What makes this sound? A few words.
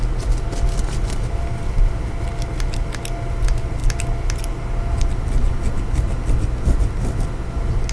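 scissors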